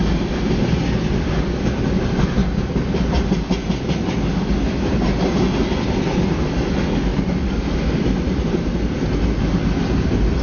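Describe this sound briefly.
Double-stack intermodal container cars rolling past on steel rails: a steady loud rumble with the clickety-clack of wheels over the rail joints.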